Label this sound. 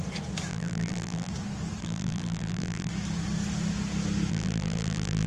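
vehicle engine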